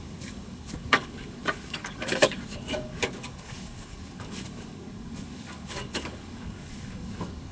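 Folding camp table being opened out and set down: a run of sharp clicks and clacks as the legs and top lock into place, busiest and loudest around two seconds in, with a few lighter knocks later.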